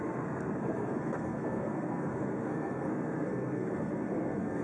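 Cabin noise of a Boeing 757-200 on its landing roll with spoilers deployed: a steady, loud rumble of the wheels on the runway and the rushing air. A single light click sounds about a second in.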